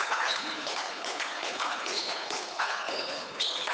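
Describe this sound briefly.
Table tennis balls clicking and pinging on tables and bats at irregular intervals.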